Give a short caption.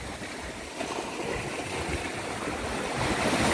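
Sea waves washing and foaming against the shore rocks, with wind on the microphone.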